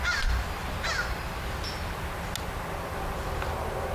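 A bird gives two short calls in the first second or so. A single sharp click comes about two and a half seconds in.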